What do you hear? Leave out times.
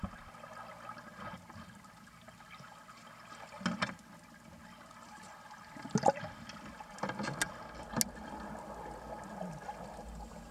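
Underwater ambience just below the surface: a steady muffled wash of water noise.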